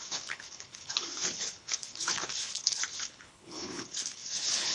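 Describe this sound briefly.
Cardboard firework cake boxes being handled and set down on a carpet: faint scattered taps and knocks.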